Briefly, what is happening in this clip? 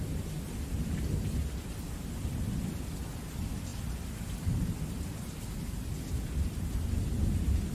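Heavy rain falling steadily, with deep rolling thunder that swells and fades several times.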